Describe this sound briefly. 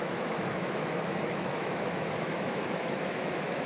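River water rushing over a line of rocks in shallow rapids: a steady, even rush of water.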